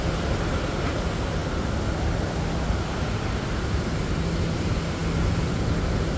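Steady rush of Fall Creek's water running through the gorge, an even noise with no breaks.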